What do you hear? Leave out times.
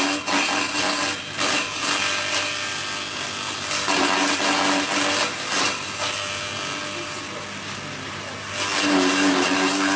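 Electric-motor-driven grass chopper running with a steady hum, its blades shredding grass stalks as they are fed into the hopper. The chopping comes in three loud spells, with quieter running in between.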